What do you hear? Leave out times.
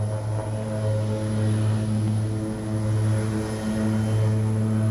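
Twin-engine seaplane on its take-off run across the water at full power: a loud, steady propeller drone with a thin high whine above it, holding an even pitch.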